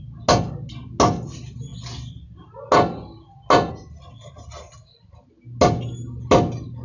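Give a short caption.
A large knife chopping a grouper into pieces on a wooden chopping board: about eight hard chops at uneven intervals, each a sharp knock.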